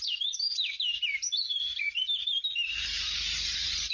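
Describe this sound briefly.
Many birds chirping continuously in a dense chorus of quick calls.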